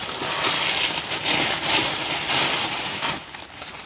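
Thin tissue paper rustling and crinkling as sheets are pulled apart and handled, dying away near the end.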